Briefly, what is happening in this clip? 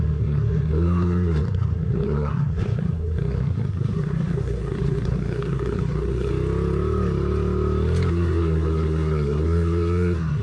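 Honda CRF50 pit bike's small single-cylinder four-stroke engine being ridden hard.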